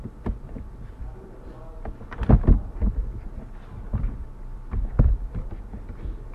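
A few sharp knocks and thumps, the loudest a quick cluster about two and a half seconds in and another about five seconds in.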